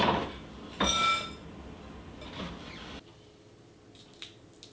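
Handling and movement noises by a wooden table, with a short squeak about a second in. After that the room goes quieter, with a few faint light clicks as walnut shells are picked at with a skewer.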